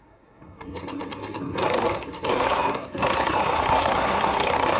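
Pfaff 1229 electric sewing machine, freshly cleaned and oiled, running. It starts slowly with separate stitch ticks about a second in, then runs fast in three bursts with short pauses between them, and stops near the end.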